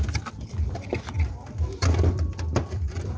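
Scattered light knocks and clinks of shells and metal bowls being handled at a barbecue, over a low rumble; the loudest knocks come about two seconds in.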